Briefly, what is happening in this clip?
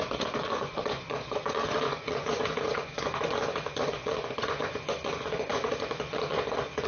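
Caramel popcorn popping in a gas-heated pot with a motorised stirrer: a dense, irregular crackle of kernels bursting over a steady hum.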